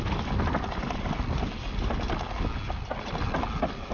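Specialized Kenevo electric mountain bike riding down a dirt forest trail: tyres running over dirt and roots, with many short rattles and knocks from the bike over the bumps, and wind on the microphone.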